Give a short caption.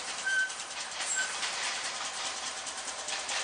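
Intermodal freight train of spine cars loaded with trailers and containers rolling past at close range: steel wheels clattering steadily over the rail joints under a continuous hiss of wheel-on-rail noise.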